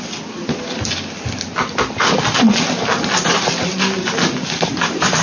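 A knife cutting into a whole pineapple: irregular crunchy clicks and snaps as the blade works through the tough rind, with a sharper cluster a little after one and a half seconds in.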